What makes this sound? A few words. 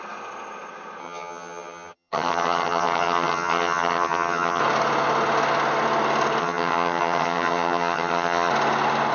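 forage harvester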